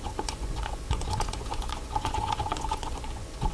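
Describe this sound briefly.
Typing on a RAMA WORKS M60-A 60% mechanical keyboard fitted with Aliaz Silent Tactile 60g switches.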